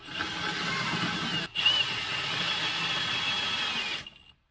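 Milwaukee Fuel cordless drill running under load, drilling through a metal plate held in a vise. It runs steadily with a whine, stops briefly at about a second and a half, starts again, and stops about four seconds in.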